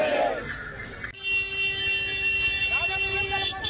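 A single steady horn blast, one unwavering pitched tone with strong overtones, starting about one and a half seconds in and held for about two and a half seconds, after a moment of voices.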